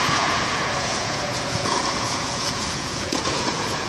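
Steady hiss of a large indoor tennis hall, with a sharp knock of a tennis ball a little over three seconds in and a fainter knock just after.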